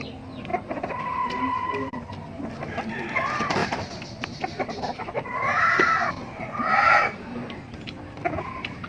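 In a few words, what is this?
chicken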